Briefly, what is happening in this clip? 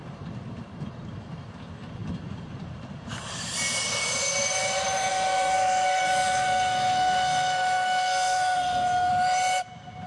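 Quarry Hunslet 0-4-0 saddle-tank steam locomotive working a passenger train, its running noise steady throughout.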